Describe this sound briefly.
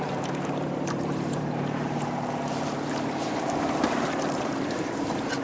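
Motorboat engine running at a steady pitch, with water hissing and splashing along the hull.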